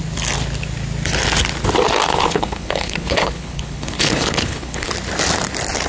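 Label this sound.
handling noise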